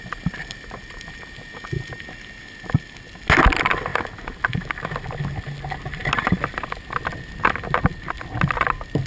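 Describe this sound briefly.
Picasso Basik band-powered speargun fired underwater, heard through a camera housing.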